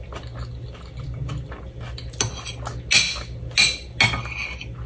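Metal spoon clinking against a plate as food is scooped up: quiet at first, then four sharp clinks in under two seconds, starting a little past the middle.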